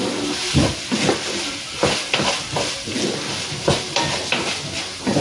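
Vegetables sautéing in olive oil in an enameled cast iron pan, sizzling softly while a wooden spatula stirs them, with scattered short clicks and scrapes against the pan.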